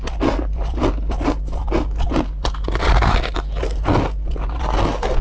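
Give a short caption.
Close-up crunching and chewing of ice: first soft, snow-like frost chunks bitten and chewed.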